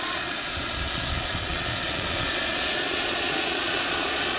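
Turbine-powered radio-controlled scale Lama SA 315B helicopter with a Jakadofsky model turbine in flight: a steady high turbine whine over the rush of the rotors and exhaust, loud as it passes close.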